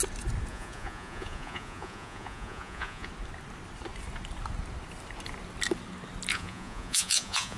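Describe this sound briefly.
Light clicks and taps from handling a drinks can and grill gear.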